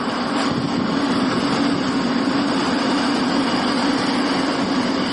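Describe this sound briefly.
Fendt 930 tractor's 300 hp diesel engine running steadily under load while ploughing heavy clay with a six-furrow plough.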